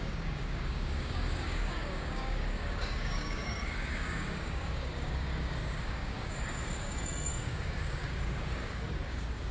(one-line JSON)
{"title": "Gongguan, Zhongzheng District, Taipei City - Night market", "date": "2012-06-30 17:24:00", "description": "SoundWalk, walking in the Night market, Binaural recordings", "latitude": "25.01", "longitude": "121.53", "altitude": "18", "timezone": "Asia/Taipei"}